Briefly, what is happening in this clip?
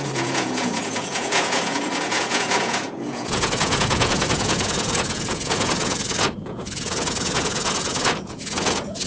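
A hand file scraping across a wooden knife handle in repeated strokes, with short pauses.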